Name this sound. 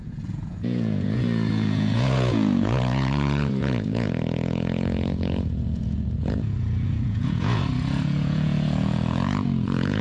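motorcycle engine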